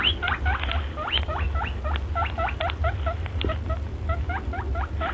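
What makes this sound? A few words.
animal calls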